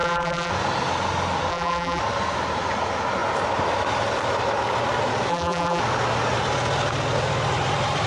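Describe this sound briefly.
Detroit Series 60 14-litre diesel of a Freightliner Columbia tractor truck running under way, its pitch rising and falling as it pulls around.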